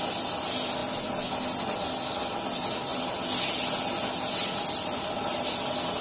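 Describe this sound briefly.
A lathe running with a steady hum while sandpaper is held against the spinning turned spindle, making a loud hiss.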